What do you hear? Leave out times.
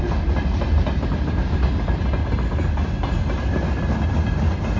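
Freight train wagons rolling past close by: a steady, loud rumble of wheels on rail with rapid clickety-clack over the rail joints.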